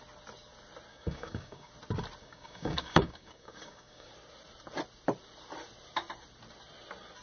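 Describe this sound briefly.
Irregular knocks and bumps as a heavy Baldor electric motor is turned over and shifted by hand on a wooden workbench.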